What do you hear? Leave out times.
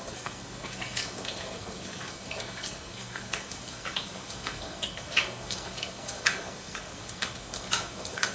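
Dalmatian chewing and tearing at a large chunk of raw meat.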